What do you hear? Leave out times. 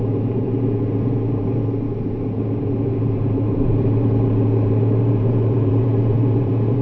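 Honda Gold Wing motorcycle cruising at steady highway speed: an even engine drone with wind noise rushing over the mounted camera.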